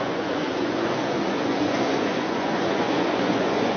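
Dirt late model race cars' V8 engines running at speed through the turns, blending into one steady drone whose pitch wavers slightly.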